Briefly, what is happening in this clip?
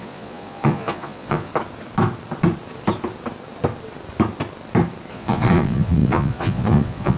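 Ball keep-ups.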